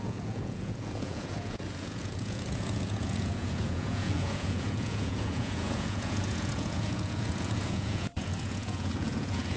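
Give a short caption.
Motorcycle engine running steadily while riding at road speed, with wind rushing over the microphone.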